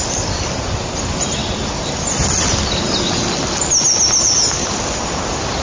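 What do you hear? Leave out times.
Small songbirds singing and calling.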